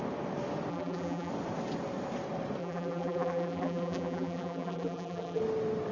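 MAN TGA 480 truck's straight-six diesel engine running under way, heard inside the cab as a steady drone, with a whine that slowly falls in pitch.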